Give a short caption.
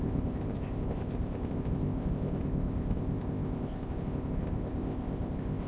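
Volvo B7TL bus's engine cooling fan running with a steady whine over the engine noise, heard from inside the passenger saloon.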